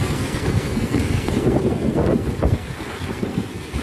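Strong typhoon wind buffeting the microphone as a low, uneven rumble, with a few harder gusts about one and a half to two and a half seconds in, over heavy rain.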